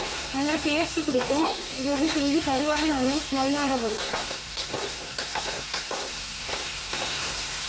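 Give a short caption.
A metal spoon stirring onions and green chillies frying in an aluminium pot, with frequent clicks of the spoon against the pot over a steady sizzle.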